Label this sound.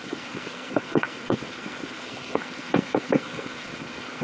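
stylus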